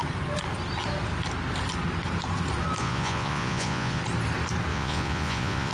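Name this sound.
horse hooves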